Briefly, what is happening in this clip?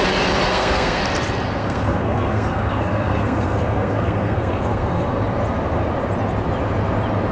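Freight train rumbling along the track.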